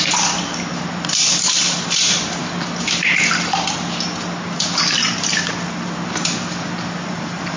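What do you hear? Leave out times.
Water splashing and dripping in a stainless steel basin as a hand scoops and pours water over a newborn baby monkey, in many short irregular splashes. A few brief high squeaks from the baby monkey come in between.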